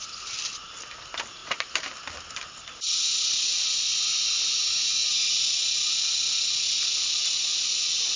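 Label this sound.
insects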